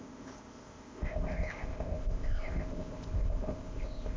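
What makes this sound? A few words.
birds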